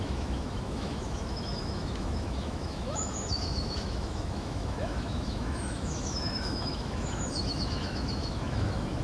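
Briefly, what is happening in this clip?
Songbirds singing over and over, each phrase a high call that falls in pitch into a quick trill.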